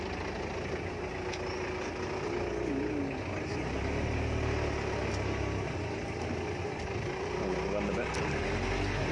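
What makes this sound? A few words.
camera shutter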